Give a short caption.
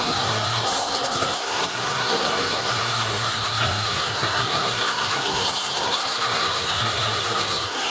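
Handheld angle grinder with an abrasive disc grinding rust off a steel axe head: a steady motor whine and a rasping grind of disc on metal, the motor's note shifting as it is pressed on and eased off.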